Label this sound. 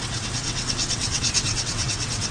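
sanding stick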